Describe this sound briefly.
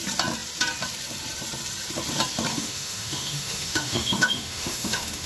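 Sliced onions and mint leaves sizzling as they fry in ghee in an aluminium pot. A steel perforated ladle stirs them, clicking and scraping against the pot again and again.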